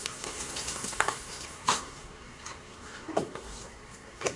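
A dog licking its lips: a few faint, scattered wet smacks and clicks.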